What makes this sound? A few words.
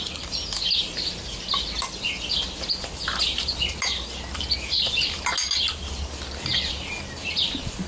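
spoon on bowl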